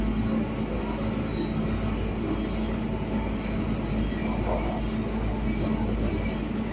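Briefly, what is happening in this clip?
Asphalt paver finisher's diesel engine running steadily, a constant low drone. A few faint short high chirps sound over it.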